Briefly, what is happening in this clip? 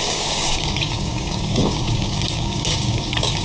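Pieces of beef fat frying in a black iron pan over a gas flame, a steady sizzle as the fat renders out into the pan.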